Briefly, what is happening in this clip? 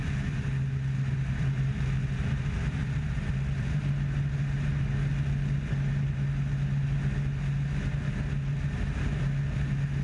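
Wolf Pitts Pro aerobatic biplane's piston engine and propeller running in flight with a steady deep drone, heard from a camera mounted outside on the wing with airflow rushing over it.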